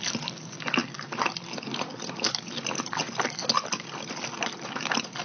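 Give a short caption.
Close-miked wet chewing and lip-smacking of fried chicken coated in cheese sauce: a steady run of sticky, squishy mouth clicks and crackles.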